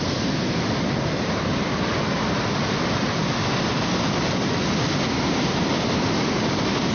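Ocean surf rushing steadily onto the beach, with wind buffeting the microphone.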